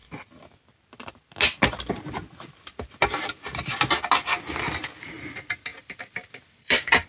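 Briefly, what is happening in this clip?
A plastic model-kit sprue with sail parts being handled on a cutting mat.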